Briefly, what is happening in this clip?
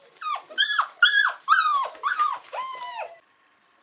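A litter of six-week-old Weimaraner puppies whining and squealing, many short high calls overlapping in a rapid, almost continuous chatter.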